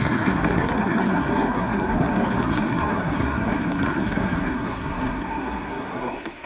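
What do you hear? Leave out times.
Wind rushing over the microphone, with tyre and road noise, as a bicycle rides along a street.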